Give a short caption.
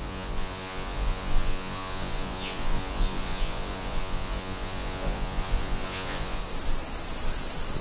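Cicadas in summer trees.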